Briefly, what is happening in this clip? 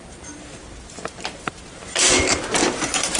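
Bicycle drivetrain worked by hand in a repair stand: the chain runs over the chainrings, rear derailleur and freewheel as the crank is turned, with mechanical clicking and ratcheting.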